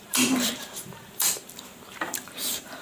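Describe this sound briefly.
Close-up eating sounds: a person chewing smoked pork and rice, with wet mouth smacks and several sharp lip clicks coming in separate bursts.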